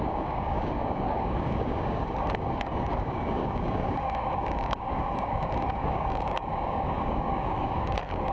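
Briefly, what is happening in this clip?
Wind rushing over the camera's microphone, with road noise from a road bike riding at speed in a bunch of cyclists.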